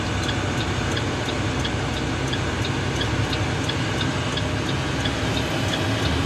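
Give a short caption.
Vehicle engine and road noise heard from inside the cab while driving on a highway, with a whine that slowly rises in pitch as the vehicle picks up speed and a faint regular ticking.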